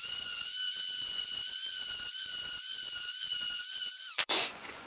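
Electric random orbital sander running at full speed against a pine bowl, a steady high-pitched whine. The whine dips in pitch and stops about four and a half seconds in.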